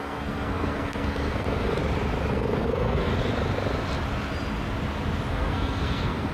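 MBB-Kawasaki BK117-A3 twin-turbine helicopter lifting off and climbing away: steady rotor and engine noise with a faint high turbine whine.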